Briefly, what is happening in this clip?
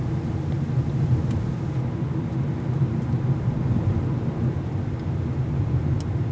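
Steady low drone of a car driving, heard from inside the cabin.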